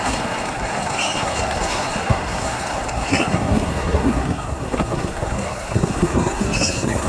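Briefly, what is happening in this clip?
Wind buffeting the microphone: a steady rough rumble, with a few short bird chirps.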